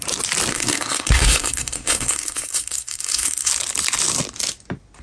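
Clear plastic wrapping being torn open and crinkled by hand, with one loud crack about a second in. The crinkling stops shortly before the end.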